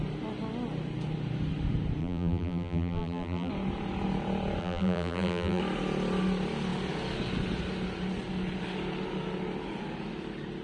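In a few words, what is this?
engine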